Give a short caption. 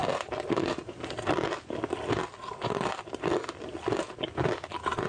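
Hard ice cubes frozen with pomegranate seeds being bitten and crunched between teeth: a close, continuous run of sharp cracks and crunches, mixed with chewing.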